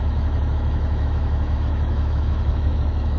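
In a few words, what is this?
engine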